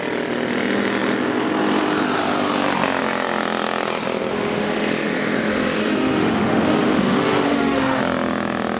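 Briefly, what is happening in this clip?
Several dirt-track racing go-kart engines running hard, their pitch climbing and falling again and again as the karts accelerate down the straights and lift for the turns.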